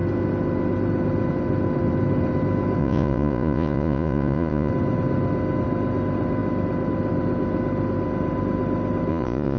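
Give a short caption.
Tractor running steadily from inside the cab while its hydraulics power the trailer's cover open, with a steady whine.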